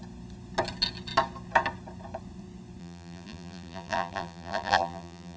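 Plastic syringes joined by latex tubing being handled and set on a tabletop: a few quick clicks and taps about a second in, and again around four to five seconds in, over a steady low hum.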